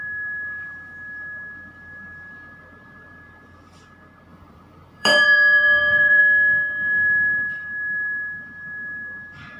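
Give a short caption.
A small metal bell rings out, high and clear, with a pulsing decay.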